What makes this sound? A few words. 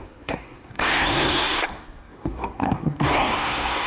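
drill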